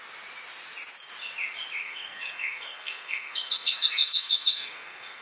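Songbird singing: two loud phrases of rapid, high trilled notes, about a second in and again around four seconds, with softer chirps between them.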